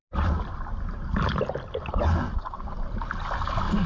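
Water splashing and sloshing at the side of a boat as a speared wahoo is hauled aboard, with a louder splash about one and a half seconds in.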